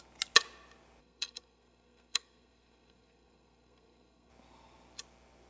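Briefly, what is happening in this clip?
Irregular sharp clicks and taps of small metal headset parts and tools being handled while a bike's fork and headset are put back together.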